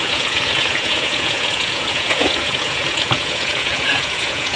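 Jackfruit-and-prawn curry simmering in a kadai with ghee just poured on, a steady sizzling hiss with a couple of faint ticks in the middle.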